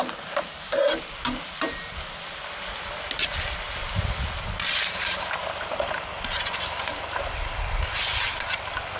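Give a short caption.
Chicken hearts sizzling and frying in a skillet, with a metal spatula scraping and tapping against the pan.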